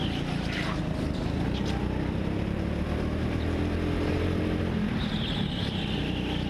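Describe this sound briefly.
Racing go-kart engine heard from the driver's seat, its revs climbing and dropping over and over as the kart laps the track.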